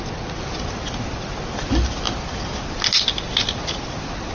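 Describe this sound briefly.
Plastic LEGO pieces clicking and tapping as they are handled and pressed together: sparse sharp clicks and short clusters of clicks with long pauses between, plus a few soft low knocks on the table.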